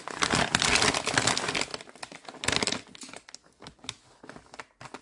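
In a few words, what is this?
plastic bag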